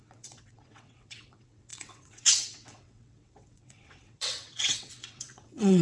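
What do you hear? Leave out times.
Close-miked eating: wet chewing and lip-smacking of meat eaten by hand, in scattered short clicks and squelches.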